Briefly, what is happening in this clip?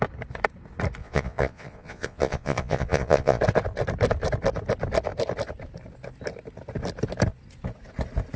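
Rapid scratching and rubbing of a hand on the textured plastic wheel arch liner close to the microphone, in two long spells with scattered clicks between.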